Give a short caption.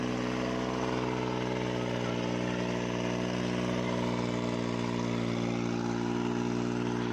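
A New Holland 3630 tractor's three-cylinder diesel engine running steadily under load as it pulls a disc harrow through the soil.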